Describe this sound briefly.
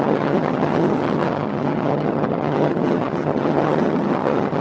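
Wind buffeting the microphone.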